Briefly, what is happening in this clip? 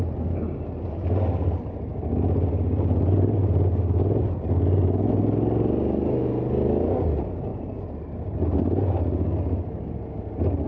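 Yamaha Ténéré 700's parallel-twin engine running under way on a muddy trail, its revs rising and falling repeatedly with the throttle.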